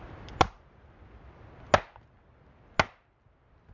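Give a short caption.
Hatchet chopping into a green log on a chopping block.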